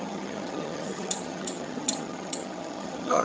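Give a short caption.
Computer mouse clicking: about a dozen short, sharp clicks at irregular intervals, over a steady low hiss.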